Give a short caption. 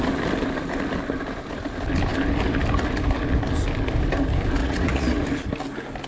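Mountain bike running fast down a dirt trail: wind buffeting the microphone, tyres rumbling over the ground and the bike rattling over bumps.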